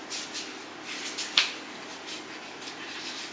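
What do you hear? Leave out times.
A small child's oversized slippers scuffing and slapping on a tiled floor: a few short, irregular scuffs.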